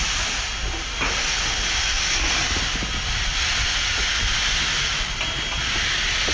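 Steady hiss of steam blowing from the open cylinder cocks of Strasburg Rail Road's 2-6-0 steam locomotive No. 89 as it moves slowly.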